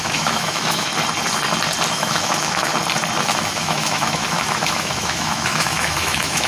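Pot of soup at a rolling boil: steady bubbling with a patter of small pops, cutting off suddenly near the end.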